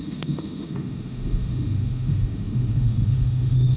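Outdoor background: a low, steady, engine-like rumble that grows louder about one and a half seconds in, with one sharp click just under half a second in and a faint high steady hum over it.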